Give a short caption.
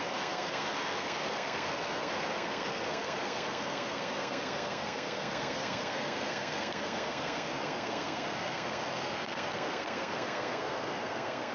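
Ocean surf washing onto a beach: a steady, unbroken rush of breaking waves.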